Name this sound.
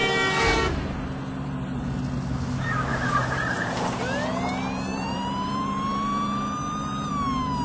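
siren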